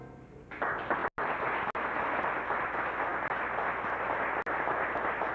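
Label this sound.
audience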